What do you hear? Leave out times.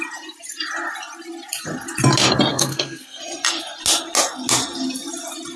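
Eggs cracked open with taps of a knife edge on the shell, over a glass bowl of powdered green gram: a series of sharp taps and clicks.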